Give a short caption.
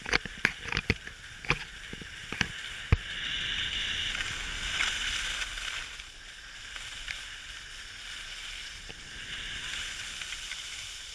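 Skis sliding and scraping over packed snow during a downhill run, a continuous hiss that swells and fades with each turn.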